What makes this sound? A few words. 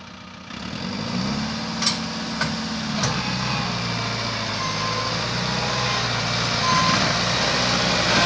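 tractor engine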